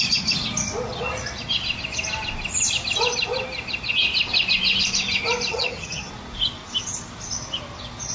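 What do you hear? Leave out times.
Small songbirds chirping and singing, with bursts of rapid, even trills.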